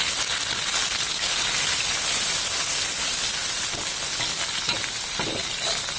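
Petai beans and dried anchovies sizzling in hot oil in a wok with shallots and chilies, stirred and turned with a spatula. The sizzle is steady and eases off near the end.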